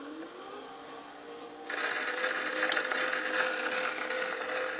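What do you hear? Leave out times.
1910 Edison Model 1A Amberola playing an early 1904 Edison two-minute black wax Gold Moulded cylinder.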